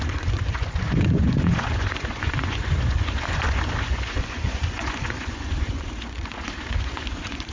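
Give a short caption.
Handcycle rolling along a trail.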